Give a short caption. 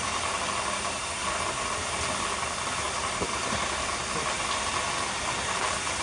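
A 15-inch gauge steam locomotive standing in steam, giving off a steady hiss of escaping steam.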